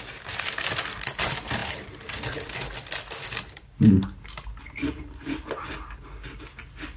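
Paper bag of crisps and seasoning powder rustling and crinkling as it is shaken, then crisps taken from the bag and crunched. A brief low hum of the voice about four seconds in.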